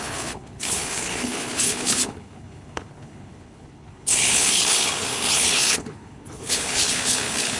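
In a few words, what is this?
water spray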